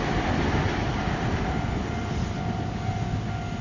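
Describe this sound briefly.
Level-crossing warning bell ringing steadily while a Taiwan Railways train passes.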